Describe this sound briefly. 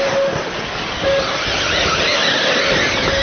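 Electric 1/8-scale RC off-road buggies racing on a dirt track: a steady hiss and whine of motors and tyres that swells and fades as the cars pass.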